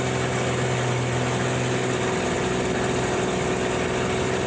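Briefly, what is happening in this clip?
Panzl aerobatic plane's piston engine and propeller running steadily, heard from inside the cockpit over air rushing past the canopy.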